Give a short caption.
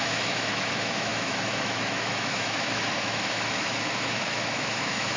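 Bizon combine harvester running steadily as it drives across a stubble field: its diesel engine and machinery hold a constant pitch, with no revving.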